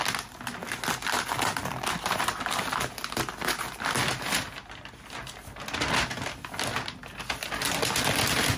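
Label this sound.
wrapping paper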